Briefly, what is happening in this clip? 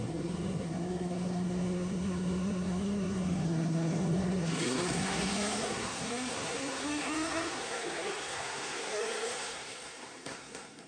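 Whipple-supercharged Dodge Challenger Hellcat V8 making a wide-open pull on a chassis dyno.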